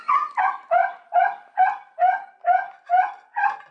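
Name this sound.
puppy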